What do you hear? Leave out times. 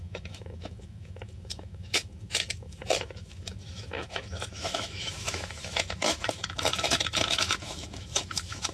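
Paperboard of a cardboard cornstarch box being folded down and torn by hand.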